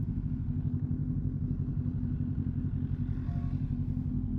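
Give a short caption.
Kawasaki Z800's inline-four engine idling steadily at close range while the bike is ridden slowly through a car park.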